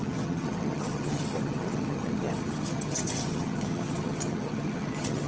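Kitchen knife cutting skate wing on a plastic cutting board, slicing easily through the soft cartilage, with light ticks and one sharp knock of the blade on the board about two and a half seconds in. A steady low mechanical hum underneath.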